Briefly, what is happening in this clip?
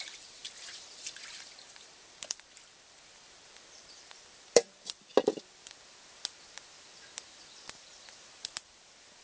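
Wood fire in a clay stove crackling with scattered sharp pops.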